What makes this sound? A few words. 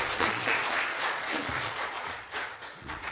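applause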